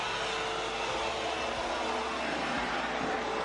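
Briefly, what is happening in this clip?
Vacuum cleaner running steadily as its metal wand and floor tool are pushed over carpet: a constant rushing whir with a faint steady hum.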